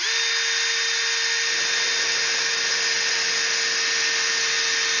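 Power drill with a hole saw running steadily at full speed, cutting a round plug out of a foam air-filter pad: an even whine over a loud hiss that spins up just after the start.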